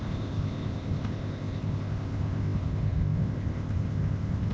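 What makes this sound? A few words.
combine harvester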